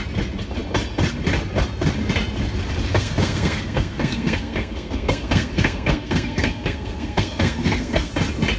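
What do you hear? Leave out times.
A WAP-7 electric locomotive passes at speed.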